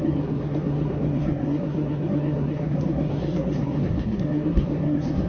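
Steady electrical hum of a running kitchen appliance, with a few faint clicks.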